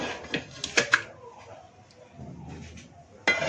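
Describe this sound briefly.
Spoon scraping and clinking against a metal cooking pot as chicken masala is spooned onto layered rice.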